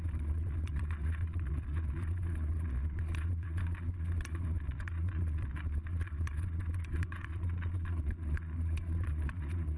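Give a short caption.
Steady low rumble of wind and road vibration picked up by a seat-post-mounted GoPro Hero 2 on a road bike rolling along asphalt, with scattered small clicks and rattles throughout.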